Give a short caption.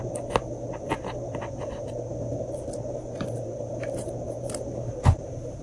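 Metal spatula scraping and picking at pressed eyeshadow in a palette.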